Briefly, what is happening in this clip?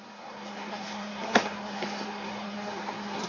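Clamps being handled and set on a wooden board.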